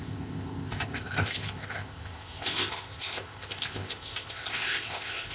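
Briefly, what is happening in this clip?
Scattered clicks and knocks of wiring and connectors being handled in an RV battery compartment.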